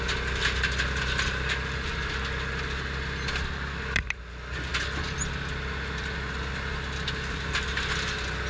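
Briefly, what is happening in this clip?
Crawler bulldozer's diesel engine running steadily under load, heard from inside its cab, with repeated surges of cracking and splintering as brush and wood are crushed ahead of the blade.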